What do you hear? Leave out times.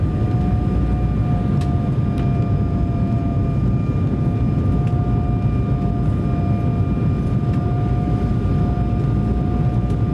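Jet airliner cabin noise on final approach: a loud, steady rumble of engines and airflow heard from a seat over the wing, with a steady, slightly wavering whine running through it.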